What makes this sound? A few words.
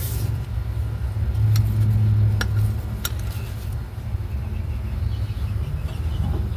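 metal clinks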